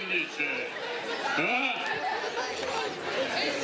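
Indistinct chatter of several people talking at once, children's voices among them, with brief higher-pitched voices near the start and about halfway through.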